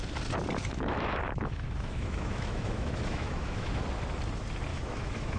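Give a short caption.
Wind buffeting the microphone of a helmet camera on a mountain bike descending a dirt trail at speed: a steady low rumble with louder rushes of noise now and then.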